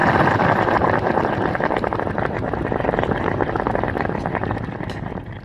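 Flameless ration heater reacting with water inside its heater bag, heard close up: a dense fizzing, crackling hiss of the reaction heating the ration pouch. It fades over the last second or so.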